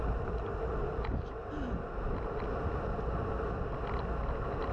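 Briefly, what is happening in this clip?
Wind rushing over the camera's microphone, with tyre noise on asphalt, from a bicycle descending at speed: a steady loud rush with a few faint clicks.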